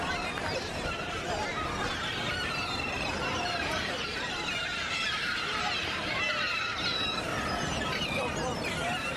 Istanbul, seagulls being fed at sunset
There is probably more people than seagulls in Istanbul. But here we have as many seagulls on one spot that uncountability is probably a good means of measure to define it as a huddle. They are being fed with chicken meat by a man obviously enjoying mastering the flying flock.
21 September, ~19:00